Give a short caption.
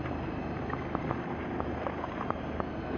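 Steady wind and water noise on a small fishing boat at sea, over a low steady hum, with frequent small knocks and taps throughout.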